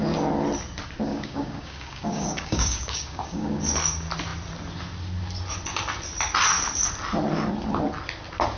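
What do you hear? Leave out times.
A kitten growling, short low growls repeated throughout with gaps between them, the guarding growl of a kitten that has caught a pom-pom toy.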